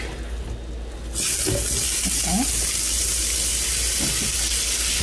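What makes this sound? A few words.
frying food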